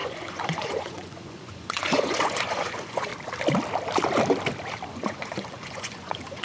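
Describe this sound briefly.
Hooked channel catfish thrashing and splashing at the water's surface as it fights the line.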